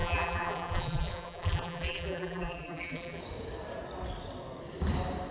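A basketball bouncing on a wooden sports-hall floor: several dull thuds at uneven intervals in the first two seconds, a lull, then more near the end. Short high squeaks of sneakers on the floor come in between.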